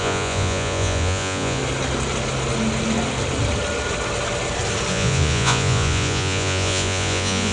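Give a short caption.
Food sizzling in a steel wok over a gas burner, with a few sharp metal clinks of the utensils against the wok. A low drone runs underneath.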